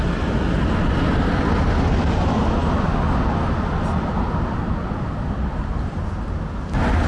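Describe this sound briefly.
City street traffic noise: a steady rumble of passing vehicles that swells and eases.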